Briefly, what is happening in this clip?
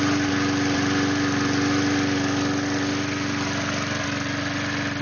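Briggs & Stratton single-cylinder four-stroke lawn mower engine running at a steady speed, burning off the Seafoam cleaner that it was soaked with.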